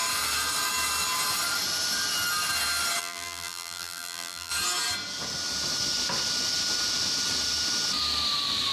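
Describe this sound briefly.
Table saw ripping plywood.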